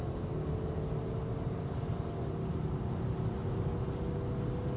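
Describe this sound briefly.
Cabin noise inside a BMW X6 xDrive40d at autobahn speed.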